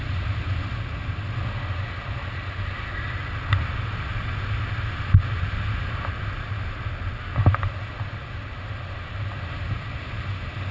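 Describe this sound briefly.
Steady rush of wind over the camera microphone on a paraglider in flight. A few short knocks and rustles break it.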